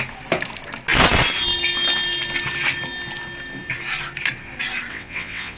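Metal spoon clicking and scraping against a cooking pan while stirring soup, with one loud metallic clank about a second in that rings on for a couple of seconds before fading.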